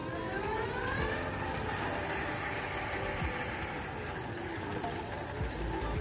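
36 V 350 W rear hub motor of an electric bicycle whining as pedal assist spins the rear wheel up, its pitch rising and falling several times as the pedals are turned by hand.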